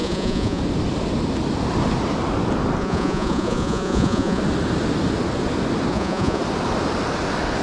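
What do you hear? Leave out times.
Ocean surf washing on the beach, mixed with wind buffeting the microphone in a steady low rumble.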